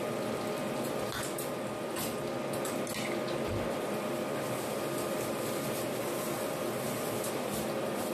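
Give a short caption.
Metal spoon and fork scraping and clinking against a plate while eating, a few sharp clinks spread through, over a steady background hiss and hum.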